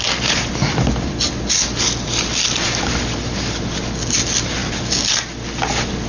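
Thick green burro banana peel pulled and torn off by hand: short, irregular crisp snaps and rips, some spaced well apart.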